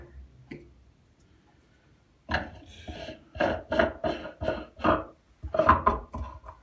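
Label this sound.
knocking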